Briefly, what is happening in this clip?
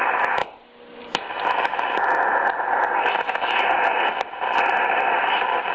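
Drake 2-B shortwave receiver being tuned by hand.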